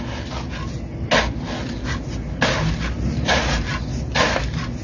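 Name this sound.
shovel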